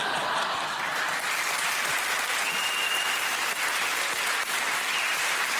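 Studio audience applauding steadily after a punchline.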